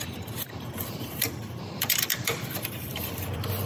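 Sharp clicks of small metal fender hardware (bolts and washers) being handled: a single click about one and a half seconds in, then a quick run of clicks around two seconds.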